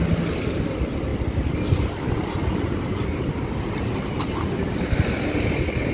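Street traffic on the road alongside: a steady low rumble of passing cars and motorbikes.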